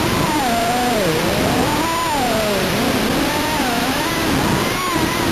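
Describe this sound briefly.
Micro FPV quadcopter's brushless motors whining.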